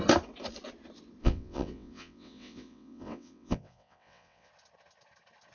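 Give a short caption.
Chef's knife scoring raw beef on a plastic cutting board: a string of sharp knocks and taps as the blade strikes the board.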